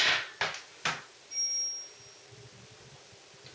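Three quick hissing sprays from a hand spray bottle aimed at a lifted section of hair, the first the longest and loudest, followed by soft handling sounds.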